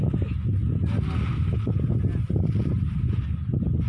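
Rustling and scraping of dried rice grain and sacks being handled as the grain is bagged, over a steady low rumble.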